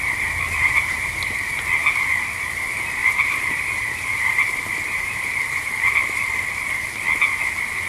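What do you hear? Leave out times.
A chorus of frogs croaking continuously, calls overlapping in a steady, pulsing texture.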